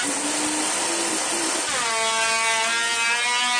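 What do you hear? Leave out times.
Makita thickness planer running loud and steady.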